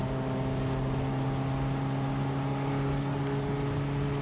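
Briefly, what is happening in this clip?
Ferrari F355's V8 engine heard from inside the cabin while cruising, holding a fairly steady pitch that rises slightly and eases back a few times, over road and tyre noise.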